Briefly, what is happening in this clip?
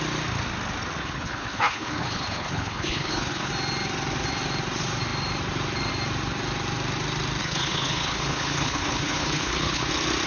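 Honda Dream single-cylinder motorcycle engine running steadily while riding in traffic.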